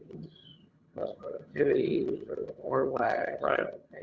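Speech only: a person talking, starting after a short pause about a second in.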